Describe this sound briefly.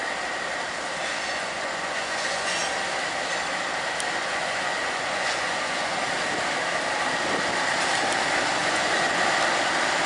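Freight train passing: tank and hopper cars roll by with sharp clicks and knocks from the wheels on the track.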